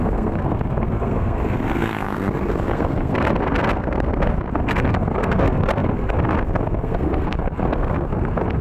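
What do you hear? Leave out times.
Wind rushing over the microphone, with a Yamaha NMAX scooter's engine and its tyres on the road running steadily while riding.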